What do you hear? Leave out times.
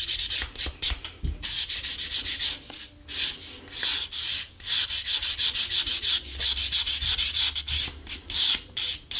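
Sandpaper rubbed by hand in quick back-and-forth strokes along the edge of a leather piece, sanding down a dried coat of acrylic edge paint to round the edge. The scraping comes in runs broken by short pauses.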